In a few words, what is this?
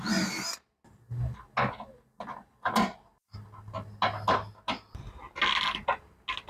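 cordless drill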